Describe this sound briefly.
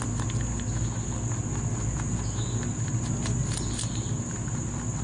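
Pet rabbit chewing a slice of fresh peach held in a hand: soft, irregular crunching clicks. A steady high-pitched whine runs underneath.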